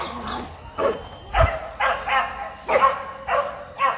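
Boar-hunting dogs barking again and again, roughly two barks a second.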